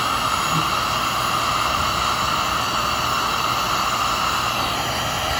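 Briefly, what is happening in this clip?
Heat gun running, a steady blowing hiss of fan and hot air directed at the gel wax in the glass.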